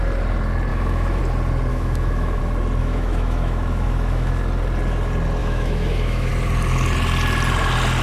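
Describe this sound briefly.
Boat's outboard motor running steadily at slow trolling speed.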